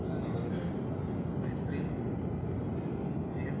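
Airliner cabin noise in flight: a steady, loud low rumble of engines and rushing air.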